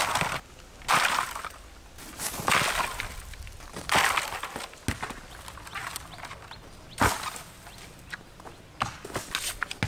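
Green coconuts knocking and thudding as they hit the dry ground and each other. There are about eight sharp, separate impacts at uneven intervals, and the loudest comes right at the start.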